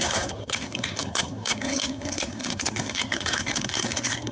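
Model train rolling along sectional track, with an irregular run of sharp clicks and clatter from its wheels on the rails.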